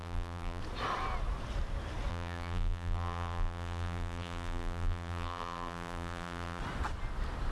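Wind buffeting the camera microphone, a steady loud low rumble. Three brief fainter, higher sounds come about two seconds apart.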